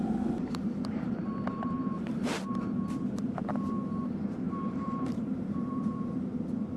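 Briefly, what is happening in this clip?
Diesel engine running steadily, heard from inside an excavator cab.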